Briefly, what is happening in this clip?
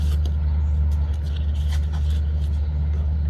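A steady low hum, with scattered light rustles and taps from paper, card and thread being handled while a small book is hand-stitched.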